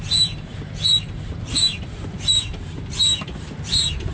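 Hand pump inflating an inflatable stand-up paddleboard: a squeaky hiss of air on each stroke, six strokes about 0.7 seconds apart.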